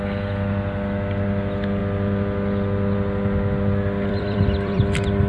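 Steady electrical hum of 33/11 kV substation equipment: a deep drone with a stack of higher overtones. A sharp click sounds about five seconds in.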